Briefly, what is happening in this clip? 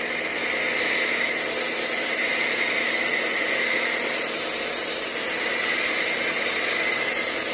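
Car-washing sounds on a car's bodywork: a loud, steady spray.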